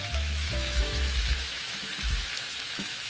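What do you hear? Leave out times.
Diced tugi (lesser yam), carrots and corn frying with corned beef in a pan: a steady sizzle while the mixture is stirred. A utensil knocks or scrapes sharply against the pan a few times.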